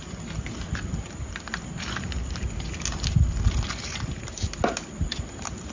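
Handling noise from tying up a live mud crab with string on a woven plastic sack: scattered rustles and small clicks, with one sharp click about four and a half seconds in.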